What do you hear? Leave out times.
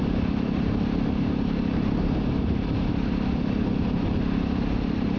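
Jawa Classic motorcycle's single-cylinder engine and exhaust running steadily while the bike cruises at an even speed, with no clear revving or gear changes.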